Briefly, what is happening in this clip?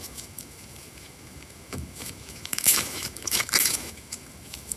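Slime being handled and squeezed out of plastic novelty containers: scattered sharp clicks and taps of plastic, with wet, crackly squishing.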